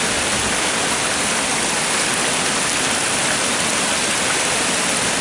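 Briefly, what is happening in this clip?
Steady rush of river water spilling over a low concrete weir.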